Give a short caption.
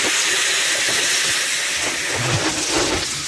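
Ribeye steak frying in an electric waffle maker: a steady sizzling hiss with scattered small pops and crackles of fat and juices.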